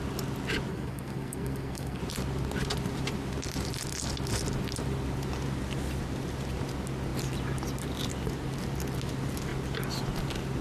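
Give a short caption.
Honeycomb being scraped off a wooden hive frame with a spoon: scattered soft crunching, tearing and sticky squishing of wax comb.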